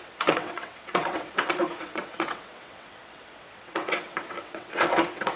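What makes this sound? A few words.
plastic body shell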